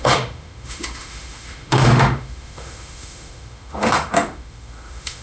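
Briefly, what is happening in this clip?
LEGO road and sidewalk plates being pulled off a baseplate layout and set down by hand: a handful of short plastic knocks and clatters.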